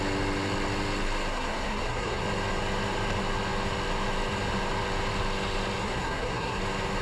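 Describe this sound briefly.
Twin-engine Cub-type step-through moped running hard at high revs, with wind noise over the engine.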